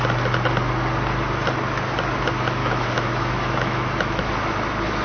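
A car driving, with steady road and engine noise, a low hum that fades out about four and a half seconds in, and scattered small ticks.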